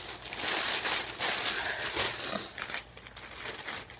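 Clothing being handled: irregular rustling and crinkling of fabric as garments are put down and picked up, with a soft knock about two seconds in.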